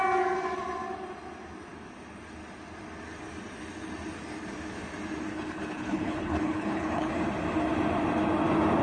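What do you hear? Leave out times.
Freight train hauled by a 3ES5K Ermak electric locomotive.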